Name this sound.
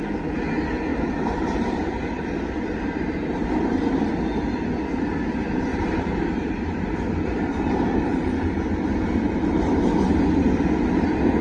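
freight train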